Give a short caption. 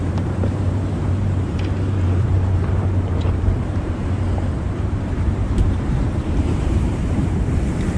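Wind buffeting the microphone over water slapping around a small boat, a steady low rumble, with a few faint light clicks.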